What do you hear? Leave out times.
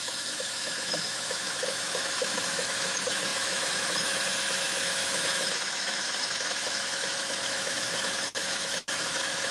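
Mini lathe running at high speed, spinning an RC sprint car tire while a coarse sanding paddle is held against it to grind the tread off: a steady motor whine under the hiss of sandpaper on rubber.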